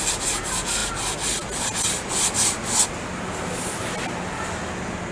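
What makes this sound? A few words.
hand sanding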